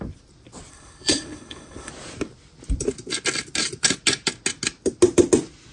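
A series of sharp clicks and knocks: one loud click about a second in, then a quick, irregular run of about fifteen from about three seconds to six.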